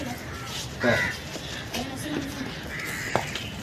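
Harsh, caw-like bird calls, one about a second in and another around three seconds in, with a sharp click just after the second.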